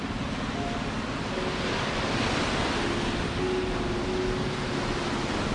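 Surf washing onto a sandy beach: a steady rushing hiss of breaking waves that swells a little partway through.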